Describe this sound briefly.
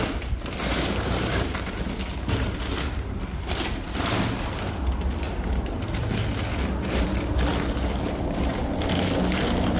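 Plastic shopping bags crinkling and rustling in an insulated delivery bag as it is carried, mixed with fabric rubbing close to the microphone, in irregular bursts.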